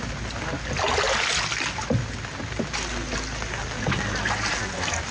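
Paddle strokes in water from a small paddle boat: a splashing swish about a second in and a few short, sharp knocks.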